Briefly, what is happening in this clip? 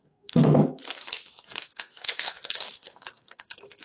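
Trading-card pack wrappers being torn open and crinkled by hand, in irregular bursts of tearing and crackling with short pauses between.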